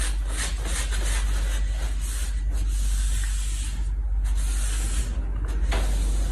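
A hand rubbing a paper tissue across a plastic sheet on the floor: a scratchy, hissing rubbing that stops about five and a half seconds in.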